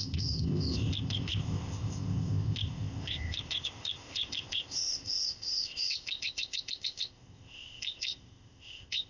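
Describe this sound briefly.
Bar-winged prinia (ciblek) singing in lively form.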